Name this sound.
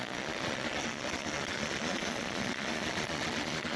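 footsteps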